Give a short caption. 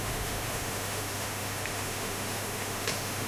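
Battered teasel gourd slices sizzling steadily as they fry in hot oil in a pan.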